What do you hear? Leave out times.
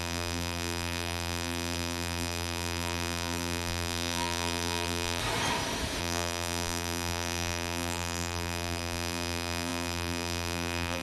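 Holztek Tectra 328 CNC panel saw running and cutting through board under its pressure beam: a loud, steady whir and hiss.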